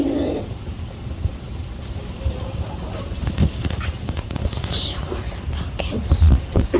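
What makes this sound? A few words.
chicken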